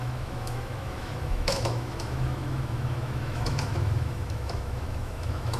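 A few small, sharp metallic clicks of pliers and wire against a duplex electrical outlet as its wires are attached, over a steady low hum.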